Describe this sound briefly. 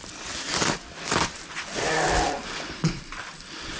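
Straw and a woven sack rustling and crinkling in short bursts as a straw bale is pulled open by hand.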